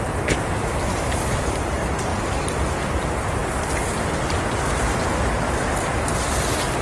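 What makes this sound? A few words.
ambient noise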